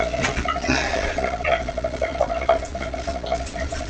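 Scattered small clicks and scuffs of wet puppies' claws on a bathtub floor and a towel rubbing as one puppy is dried, over a steady hum.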